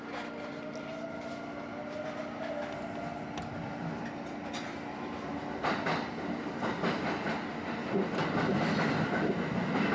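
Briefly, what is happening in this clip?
Kintetsu electric train heard from inside the front car as it runs through a tunnel.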